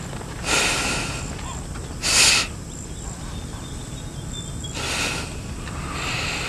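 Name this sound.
horse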